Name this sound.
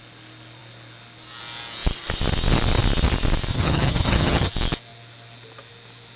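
drilling machine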